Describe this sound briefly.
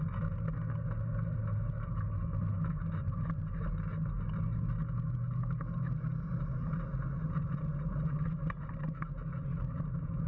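Electric drive of a Power Racing Series car, heard from a camera mounted on the car: a steady motor hum under way, with frequent small clicks and rattles from the car.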